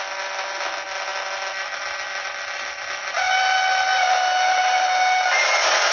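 Yaesu HF transceiver's speaker putting out interference noise: a buzzy stack of steady whining tones over hiss. About halfway through it gets louder and shifts to new, stronger tones, and near the end these give way to a louder, even hiss. The noise is radio-frequency interference, which the owner traces mainly to a Samsung computer monitor.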